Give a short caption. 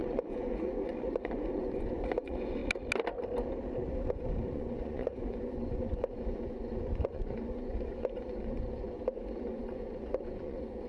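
Bicycle rolling on asphalt, heard through a GoPro's housing.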